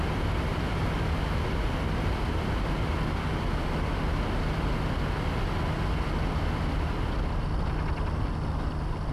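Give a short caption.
Rotax 447 two-stroke twin engine of a Mini-Max ultralight running at a steady speed, mixed with wind rushing over the wing-mounted camera.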